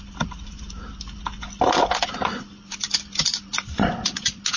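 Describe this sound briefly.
Small clicks, knocks and metallic clinks from a UK three-pin mains plug being handled and dismantled with a screwdriver: plastic plug body, brass screws and terminals.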